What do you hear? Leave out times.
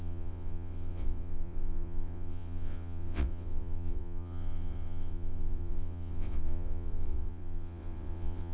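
Steady road and engine noise of a car being driven, heard from inside the cabin: a continuous low rumble with a few light clicks.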